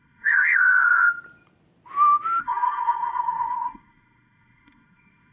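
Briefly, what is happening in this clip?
African grey parrot whistling.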